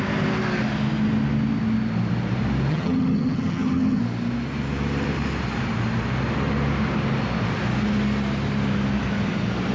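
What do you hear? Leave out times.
Traffic on a multi-lane city road: a steady noise of cars passing, with the low hum of engines rising and falling.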